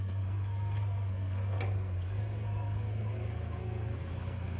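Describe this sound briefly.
Lamborghini Aventador SV's naturally aspirated V12 running at low revs, a steady deep drone, while the car is moved slowly onto a car-transporter trailer.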